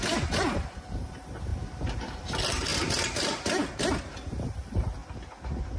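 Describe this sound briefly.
Half-inch-drive pneumatic impact wrench hammering on a front-suspension nut, fired in short pulses rather than a continuous run.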